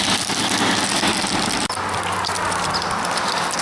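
Handling noise from a handheld camera: crackling and rustling as fingers rub over the body and microphone. A low steady rumble under it drops away about two seconds in.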